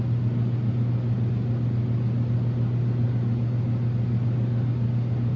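Steady low electrical hum with a faint even hiss, unchanging throughout; the knife drawn through the soft clay makes no sound that stands out from it.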